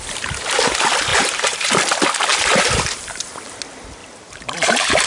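A hooked trout splashing and thrashing at the surface as it is drawn toward a landing net, in irregular bursts of water noise, with a short lull about two and a half seconds in.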